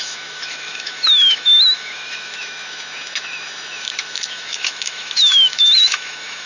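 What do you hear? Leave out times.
A honey badger chewing through a cobra close by, making irregular sharp crunching clicks as it bites through the snake.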